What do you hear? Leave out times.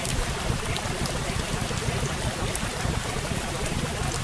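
Steady rushing noise, even and unchanging, with scattered faint clicks.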